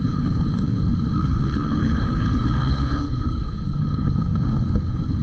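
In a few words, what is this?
motorcycle engine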